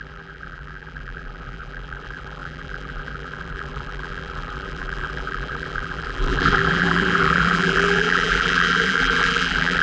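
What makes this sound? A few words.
snowmobile engine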